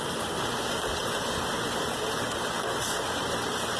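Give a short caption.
Steady rain falling, a constant hiss with scattered drops ticking close by.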